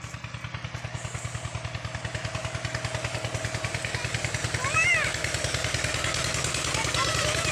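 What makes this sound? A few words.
engine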